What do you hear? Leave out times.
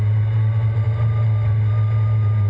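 Redline Revolt snowmobile engine running hard at high, steady throttle across sand.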